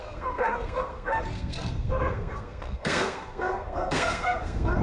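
A dog barking repeatedly in short yips, with two louder rushes of noise about three and four seconds in.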